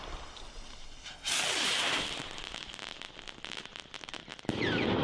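Funke Silber Cracker crackling-tail rocket: a loud rushing hiss about one and a half seconds in, then a fast string of crackling pops. A sharp bang comes near the end, followed by more hissing crackle.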